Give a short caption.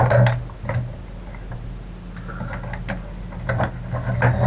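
Irregular clicks and knocks of small plastic and metal RC truck parts and a hand tool being handled and fitted together on a workbench, some in quick clusters, over a steady low hum.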